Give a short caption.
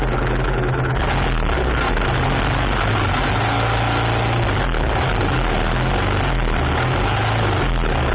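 1987 BMW R80RT's air-cooled flat-twin boxer engine running loud and close, idling just after being started.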